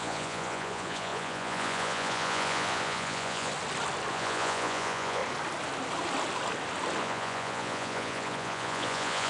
Soundscapes > Nature
Sea Recording X-Y
Zoom XYH-6 attached stereo X-Y microphone 120 degrees recording.
AMBIENCE, CALM, OUTDOOR, SEA